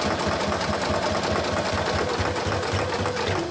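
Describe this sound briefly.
Electric sewing machine straight-stitching a folded hem: the motor hums under a rapid run of needle ticks.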